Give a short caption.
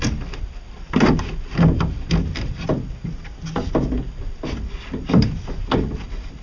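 Metal propeller shaft and roller bearing being worked by hand into the shaft tube of a fiberglass boat hull: irregular rubbing, scraping and clicking.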